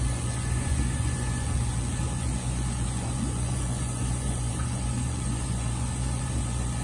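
A steady low machine hum with a faint hiss, unchanging throughout.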